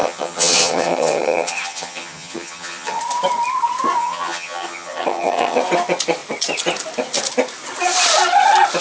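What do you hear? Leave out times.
Backyard chickens clucking on and off.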